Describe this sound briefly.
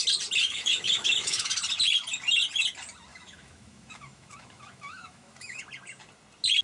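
A flock of budgerigars chattering and warbling in bursts of dense, high chirping, with scattered single chirps in between.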